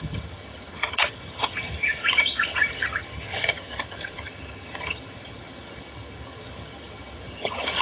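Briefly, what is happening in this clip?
Insects chirping in a steady, high-pitched drone.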